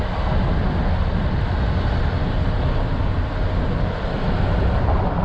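Steady wind and road noise of a pickup truck driving at speed, heard from inside the cab with the side window beside the microphone.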